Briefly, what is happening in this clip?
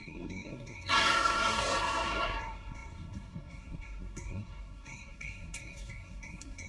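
Diesel freight locomotive air horn.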